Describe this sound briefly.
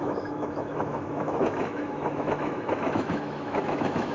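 Two-car Ohmi Railway electric train passing.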